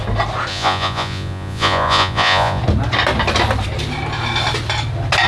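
Ceramic rice bowls clinking and knocking against each other and on the tabletop as they are handled and stacked: a string of sharp clinks, the loudest near the end.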